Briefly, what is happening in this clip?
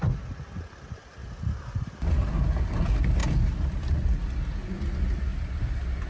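Wind buffeting the microphone in gusts.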